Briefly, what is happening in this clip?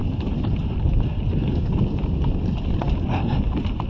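Mountain bike clattering down a loose rocky trail: tyres crunching over stones and the bike rattling, with frequent sharp knocks, over a steady wind rumble on the bike-mounted camera's microphone.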